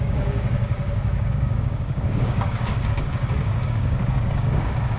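Motorcycle engine running steadily, a dense low rumble heard close up from a camera mounted on the bike.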